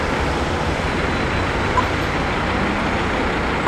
Corner of Alexandra Parade and Nicholson St - Part 4 of peculiar places exhibition by Urban Initiatives; landscape architects and urban design consultants
urban initiatives, landscape architecture, peculiar places
19 August 2010, ~10:00